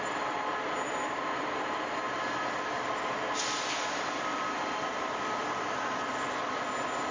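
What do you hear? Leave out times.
Steady running noise of a train.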